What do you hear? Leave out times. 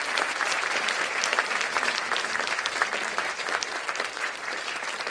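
Audience applauding.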